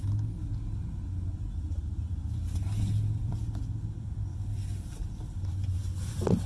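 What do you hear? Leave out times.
PVC drain pipe being pushed and worked into a rubber grommet: faint scraping and handling over a low steady rumble.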